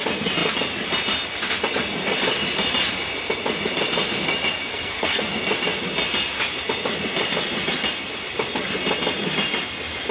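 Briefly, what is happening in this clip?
Long freight train of container wagons running past.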